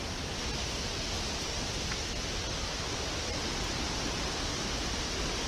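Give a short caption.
Steady rushing of a large waterfall, the Salto Magessi on the Teles Pires river, heard as a constant wash of noise.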